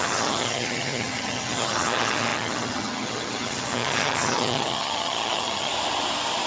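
Upright vacuum cleaner running on a shag rug. Its rushing air rises and falls as it is pushed back and forth, and a low hum drops out about four and a half seconds in.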